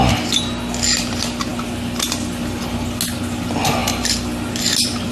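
Hex driver working the 2.5 mm socket head cap screws out of the cylinder head of a Kyosho KE25 nitro engine: scattered faint metallic clicks and ticks of the tool, screws and engine being handled, over a faint steady hum.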